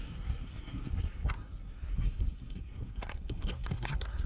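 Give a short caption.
Wind buffeting the microphone with a steady low rumble, over scattered sharp clicks and knocks from handling a halibut on a stringer line aboard a kayak.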